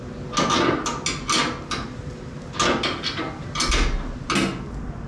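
Short metallic clicks and knocks from the bed rack's bars and bolts being handled and hand-tightened, coming in little clusters every second or so, with one heavier knock about three and a half seconds in.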